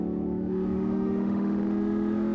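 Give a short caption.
Suzuki SV650S 645 cc V-twin engine heard from the rider's seat while under way.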